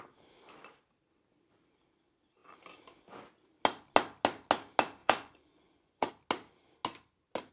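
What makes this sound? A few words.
hammer on anvil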